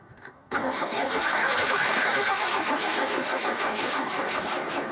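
Starter cranking the 232 cubic-inch (3.8 L) V6 of a 1982 Ford F100, a loud, rhythmic turning-over that begins abruptly a little under a second in and stops near the end without the engine catching. The engine will not start after a 2150 carburetor rebuild.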